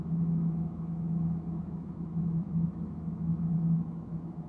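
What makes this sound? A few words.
tram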